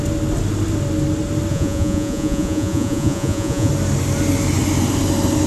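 Komatsu hydraulic excavator running steadily while digging, heard from the operator's cab: a constant engine drone with a steady whine above it.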